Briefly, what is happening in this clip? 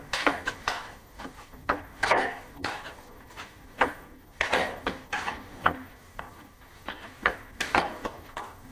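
Table tennis rally.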